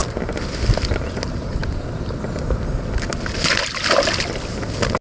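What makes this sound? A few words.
fish splash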